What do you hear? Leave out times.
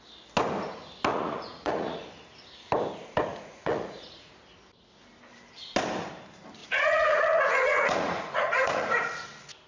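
A meat cleaver chopping through lamb ribs on a wooden chopping stump.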